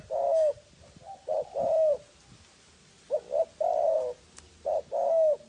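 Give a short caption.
Spotted dove cooing.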